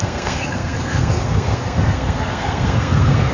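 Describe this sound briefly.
Radio-controlled model airplane flying a low pass, its motor sound sweeping and growing louder as it comes near, over low wind rumble on the microphone.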